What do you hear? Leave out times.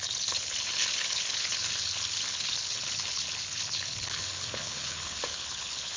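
Sliced red onions sizzling in hot oil in a wok, a steady hiss that starts suddenly as they drop in. A wooden spatula stirs them, with a few faint taps against the pan.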